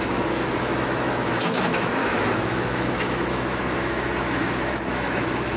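Diesel engine of a Caterpillar E70B hydraulic excavator running steadily at idle.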